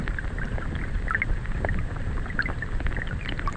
Joneliškės, Lithuania, river Viesa underwater
hydrophone in a stream of river Viesa
Utenos apskritis, Lietuva, May 2020